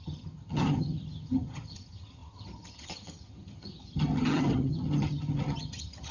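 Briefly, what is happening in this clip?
Coins tipped out of a coin-operated washing machine's coin box into a plastic bucket.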